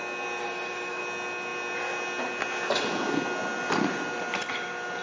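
Quad roller skate wheels on a skatepark ramp: a sharp knock as the skater drops in about halfway through, then the wheels rolling across the ramp with a few more knocks. Under it, a steady whirring hum.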